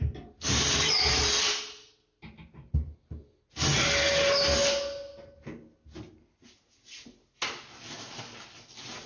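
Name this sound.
cordless drill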